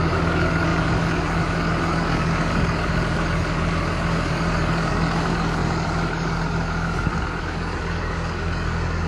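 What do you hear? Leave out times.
Deutz-Fahr Agrotron 6180 tractor's six-cylinder diesel engine idling steadily, with a faint whine running above the engine's hum.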